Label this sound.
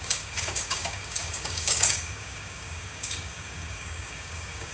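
wok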